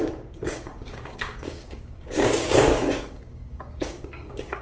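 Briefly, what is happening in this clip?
Close-miked eating of saucy instant black-bean noodles: wet chewing and small mouth clicks throughout.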